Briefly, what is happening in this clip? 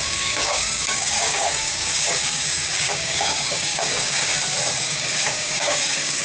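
Chicken pieces and thick masala frying in a metal kadhai with a steady sizzle, the water cooked off and the masala being dry-fried (bhuna) on a low flame. A metal slotted spoon stirs them, scraping and clicking against the pan again and again.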